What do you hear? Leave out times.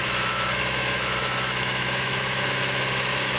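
Caterpillar 236B2 skid steer loader's diesel engine running steadily as the machine drives.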